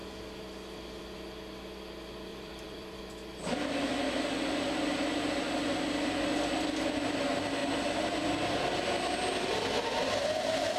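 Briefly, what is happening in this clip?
CNC lathe turning a steel axle under coolant.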